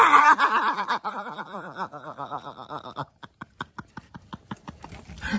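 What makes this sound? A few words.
laughter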